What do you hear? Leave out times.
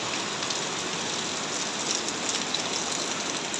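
Steady rain falling on hard surfaces, with scattered drip and splash clicks.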